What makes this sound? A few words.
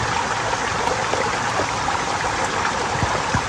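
stream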